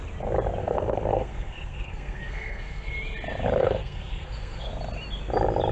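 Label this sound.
frog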